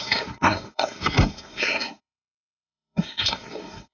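Scattered sharp clicks and ticks mixed with soft rustling, broken by a second of silence in the middle.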